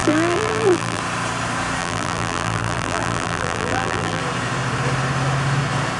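A steady low motor hum under constant background noise, of the kind an idling vehicle engine makes.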